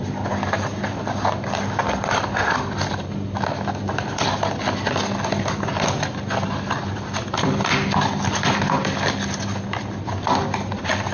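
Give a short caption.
Cardboard retail box and paper insert being opened and handled by hand: irregular clicks, taps, scrapes and rustles of the paperboard packaging.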